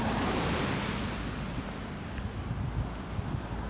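Car tyres hissing on a wet asphalt road as a car passes close by, the hiss loudest in the first second or so and then easing off into a steadier background of traffic on the wet road.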